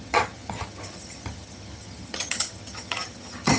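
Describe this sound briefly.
A small wired switch and its black bracket handled by hand: an irregular string of light clicks and small knocks.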